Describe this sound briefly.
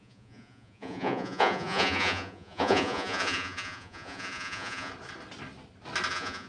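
Steel upper quarter panel for an early Ford Bronco being handled and repositioned on a workbench.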